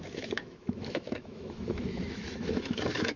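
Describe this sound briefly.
Close handling noise of gear in an inflatable boat: rustling with many sharp clicks and knocks near the microphone.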